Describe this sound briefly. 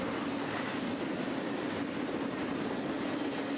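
BNSF intermodal freight train's container and trailer cars rolling past close by: a loud, steady, unbroken noise of steel wheels on rail with a constant low hum.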